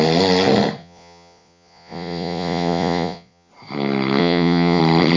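A man snoring loudly: three long, rasping snores of one to two seconds each, with short breaks between them.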